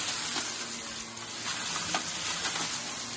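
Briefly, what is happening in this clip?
Shark upright vacuum cleaner running over carpet with a steady motor hum and airflow hiss that swells and eases as it is pushed back and forth, with scattered clicks and rattles as it sucks up balloon scraps and grit.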